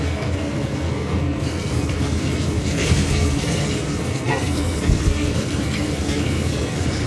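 Bathtub faucet running steadily into the tub, water splashing, with a louder splash about three seconds in.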